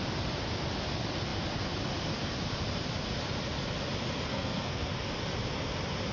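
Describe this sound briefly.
Brown floodwater of a river swollen by heavy rain rushing and churning through rapids: a steady, loud, unbroken rush of water.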